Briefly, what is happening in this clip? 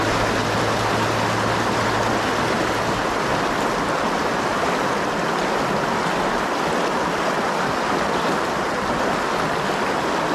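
Steady rushing of a creek's riffle, fast water running over rocks, at an even level throughout.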